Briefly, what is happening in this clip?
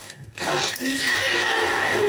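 Electric hand blender running in a steel container, its motor whining steadily as the blade churns apple and pomegranate pieces with water into a smoothie.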